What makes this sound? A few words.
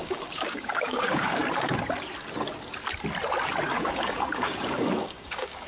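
water splashing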